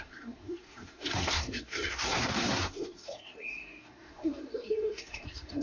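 Domestic pigeons in a loft cooing softly, low notes that come mostly in the second half. Two short bursts of wing flapping about a second and a half and two and a half seconds in are the loudest sounds.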